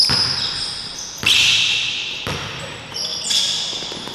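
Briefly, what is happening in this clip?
Indoor basketball game: the ball bouncing on the court with sharp knocks, and sneakers squeaking in short high squeals, echoing in a large gym hall.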